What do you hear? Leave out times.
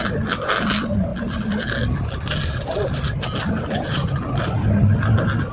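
Small screwdriver and an opened Xiaomi Poco X3 Pro scraping and clicking as they are worked and shifted on a rubber repair mat, with irregular handling noise.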